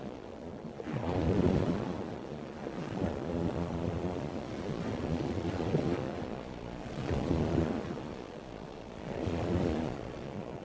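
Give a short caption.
Ocean waves washing in.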